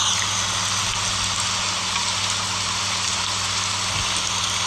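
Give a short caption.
Steady rain pattering on broad elephant-ear leaves, an even hiss of many drops.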